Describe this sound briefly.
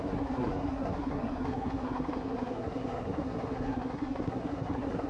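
Motorboat engine running steadily under way, a loud, even drone with one steady low hum that does not change.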